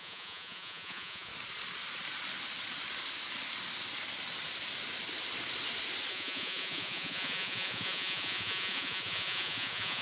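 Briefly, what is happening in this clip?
A KATO N-gauge model of a 185 series 200 electric train running on ballasted plastic-roadbed track: the hissing rumble of its motor and wheels on the rails.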